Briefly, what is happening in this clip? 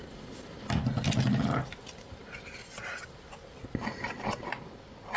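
Paper crafting handling sounds: scattered clicks and taps as a ribbon strip is laid and pressed onto a collaged paper page.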